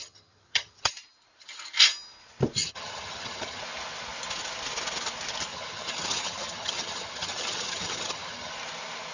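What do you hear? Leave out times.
Bicycle frame and metal parts being handled in a repair stand.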